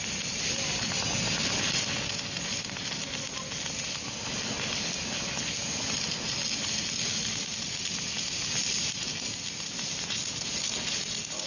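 Electric arc welding along a steel seam: the arc gives a steady hiss.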